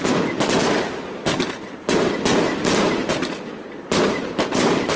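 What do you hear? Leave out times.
Aerial fireworks bursting in quick succession.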